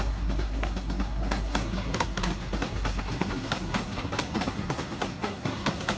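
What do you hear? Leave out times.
Freight train passing close below.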